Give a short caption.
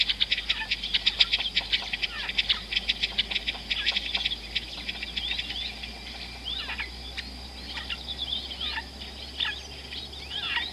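A chorus of wild birds calling.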